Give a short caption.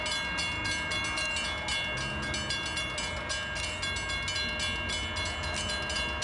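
Railroad grade crossing warning bell ringing continuously in rapid, evenly spaced strokes as a freight train approaches.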